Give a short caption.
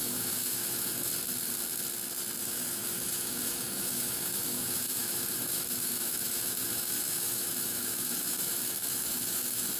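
Wire-fed (MIG) welding arc of a Climax BW3000 automatic bore welder, a steady sizzling crackle as the rotating torch lays weld inside the bore, with a steady low hum underneath.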